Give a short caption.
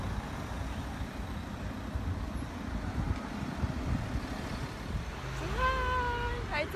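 Low, steady rumble of a road vehicle running.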